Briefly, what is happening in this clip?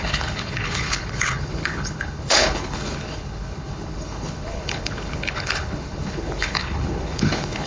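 Rustling of cloth and paper being handled, with about half a dozen sharp clicks and knocks scattered through it and quieter stretches in between.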